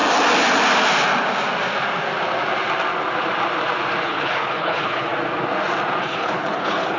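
Lockheed C-130 Hercules's four turboprop engines at full power together with its JATO rocket bottles firing, a loud steady rushing roar during a steep climb-out, easing slightly after about a second and a half.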